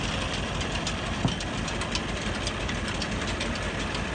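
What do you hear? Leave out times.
Wood lathe motor running steadily, spinning a wooden rolling pin, with a scraping hiss that comes and goes as a tool is pressed against the turning wood.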